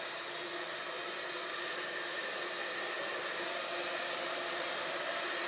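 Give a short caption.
Handheld hair dryer blowing steadily as hair is dried and shaped.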